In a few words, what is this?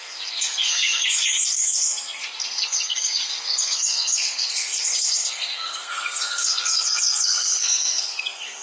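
birds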